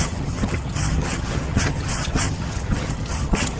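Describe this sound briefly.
Footsteps walking on a hard path, a run of short steps over a steady low rumble of wind on the microphone.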